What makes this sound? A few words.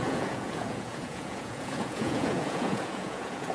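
ocean waves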